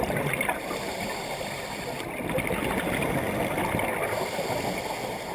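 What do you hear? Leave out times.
Scuba regulator breathing underwater.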